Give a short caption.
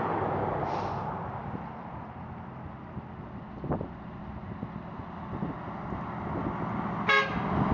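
Cars in a parade, several of them classic American cars, driving past one after another, each engine swelling and fading as it passes.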